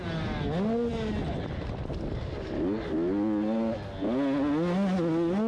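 KTM 85 two-stroke motocross bike engine revving hard under acceleration, its pitch climbing and then dropping sharply several times as the rider shifts up and backs off the throttle.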